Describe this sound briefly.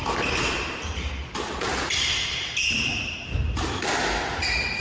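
A squash rally: the ball cracking off rackets and slapping the front and side walls in quick, irregular succession, with short high shoe squeaks on the wooden court floor and the echo of the enclosed court.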